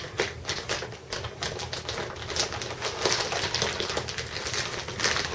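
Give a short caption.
Clear plastic packaging of an inflatable swim ring being handled and worked at by hand: a dense, continuous run of small clicks and rustles.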